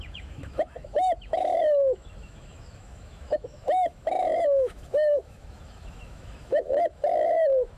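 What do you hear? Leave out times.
Dove cooing loudly: groups of short coos that rise and fall in pitch.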